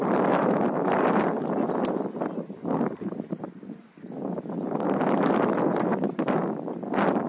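Wind buffeting the camera's microphone in loud, uneven gusts, dropping away briefly about halfway through.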